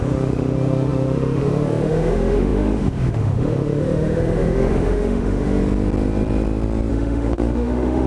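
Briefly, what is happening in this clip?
Kawasaki motorcycle engine pulling away through the gears, its pitch climbing and dropping back at each of three upshifts.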